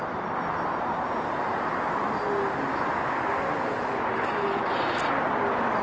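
Two VR Sr2 electric locomotives hauling a freight train approach, giving a steady rumbling hum with a faint whine that slowly grows louder.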